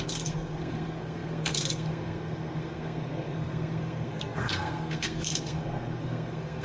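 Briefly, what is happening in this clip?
Hand wrench clicking and clinking against metal in short bursts as the starter's mounting bolts are worked on a race-car engine, over a steady low hum.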